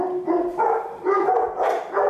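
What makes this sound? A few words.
dog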